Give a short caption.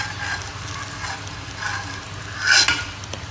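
Pot of meatball soup boiling: bubbling with irregular short pops and spatters, over a low steady hum.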